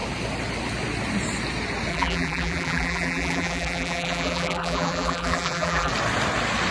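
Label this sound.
water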